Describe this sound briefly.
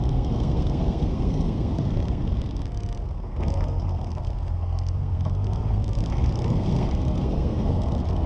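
Peugeot 106 engine under hard driving on a dirt track, revving up and dropping back several times as the car accelerates and lifts off, over a steady rush of noise from the tyres and wind.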